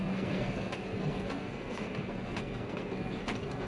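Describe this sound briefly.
John Deere tractor running along a rough dirt track, heard from inside the cab.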